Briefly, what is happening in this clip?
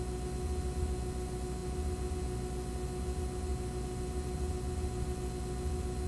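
Steady electrical hum made up of several fixed tones over a constant hiss, unchanging throughout, with no other sound.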